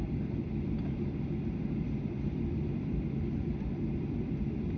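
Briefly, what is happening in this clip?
Airliner taxiing on the ground, heard from inside the cabin: a steady low rumble and engine hum with a few constant tones, unchanging throughout.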